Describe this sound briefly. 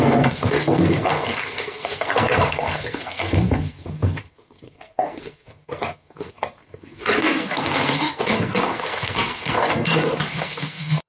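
Pots and dishes clattering and knocking while utensils are washed at a kitchen sink. After a short silence, a steady stream of water pours from a plastic jerrycan into a plastic basin.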